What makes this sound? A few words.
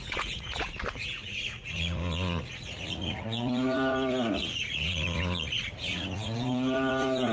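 cow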